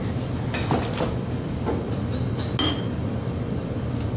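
A few light knocks and clinks on a glass mixing bowl. The sharpest comes about three seconds in and leaves a brief glassy ring: an egg being cracked against the bowl.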